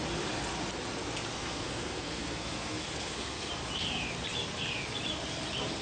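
Heavy tropical rain falling steadily. About halfway through, a bird calls in a quick run of short, high notes over the rain.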